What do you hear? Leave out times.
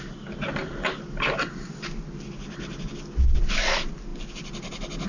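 Faber-Castell Polychromos coloured pencil scratching lightly on a colouring book page.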